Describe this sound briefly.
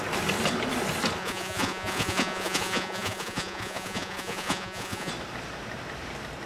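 LSI 1500i Std bottle labeling machine running: a steady motor and conveyor hum, with irregular clicks and ticks from the mechanism as plastic bottles are carried through and wrapped with labels.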